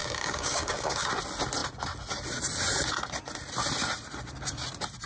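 Expanded-polystyrene foam packing being handled, with a plastic HO model locomotive shell rubbing against it as it is worked out of the foam. It makes an irregular scratchy scraping and crackling.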